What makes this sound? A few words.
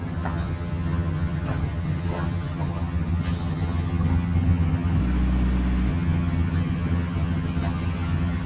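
gunshot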